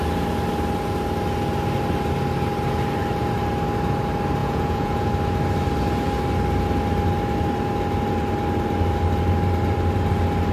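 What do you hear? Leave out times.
Workshop air compressor running steadily.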